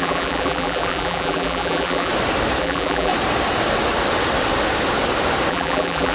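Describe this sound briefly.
Water pouring over a small dam's curved spillway and churning over rocks in the pool below: a steady rushing noise that does not change.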